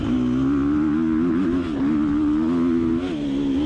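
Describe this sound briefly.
Dirt bike engine under hard riding, its pitch climbing and dropping over and over as the throttle is opened and rolled off through the turns and gear changes.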